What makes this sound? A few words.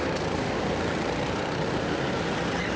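go-kart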